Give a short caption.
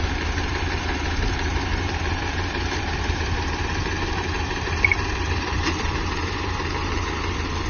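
Diesel tractor engines running under load while hitched tractors pull a brick-laden trolley stuck in mud.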